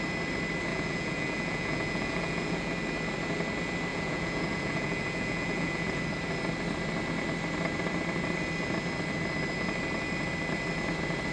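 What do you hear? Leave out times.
Helicopter engine and rotor noise running steadily, with a high steady whine over it.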